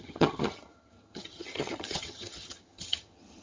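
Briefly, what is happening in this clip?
Knobby mountain-bike tyre being worked onto a spoked wheel rim by hand: scattered sharp knocks and rubbing of rubber on the rim.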